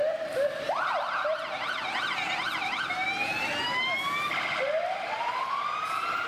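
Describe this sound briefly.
Several fire truck sirens going at once, their pitches sliding up and down and overlapping.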